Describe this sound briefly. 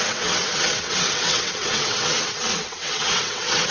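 Ashford drum carder running, its large wire-toothed carding drum spinning as wool is fed through: a steady whirring with gently pulsing loudness.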